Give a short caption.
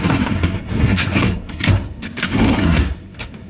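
Roll-up tonneau cover on a Toyota Hilux bed being worked by hand: sharp clicks from its latch and handle, and two stretches of rattling scrape as the slatted cover slides in its rails.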